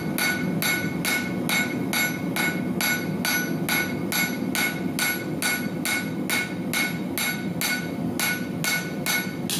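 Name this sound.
hammer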